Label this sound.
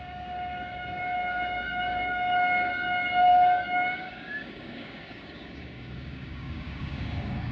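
train horn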